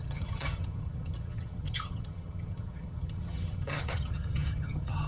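A person chewing a bite of mac and cheese pizza, with a few short, sharp crackly clicks from the mouth over a steady low hum.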